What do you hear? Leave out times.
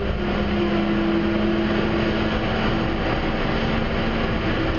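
Suzuki Swift Sport's 1.6-litre four-cylinder engine heard from inside the stripped-out cabin, revving up through the gears.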